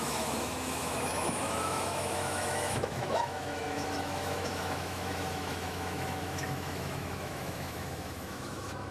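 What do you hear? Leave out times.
A load of rock tipped from a Caterpillar 992K wheel loader's bucket into a haul truck's bed.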